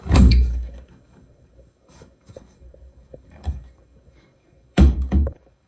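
Front-loading laundry appliance doors handled: a sharp click and a heavy thunk just after the start, light handling noises, then a double thunk about five seconds in.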